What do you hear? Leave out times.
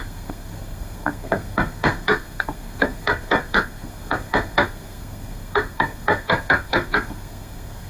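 A chisel chipping out old plywood and timber from a damp caravan floor.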